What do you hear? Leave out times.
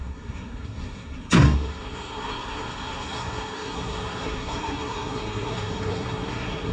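Hydraulic scissor car lift lowering a kei truck.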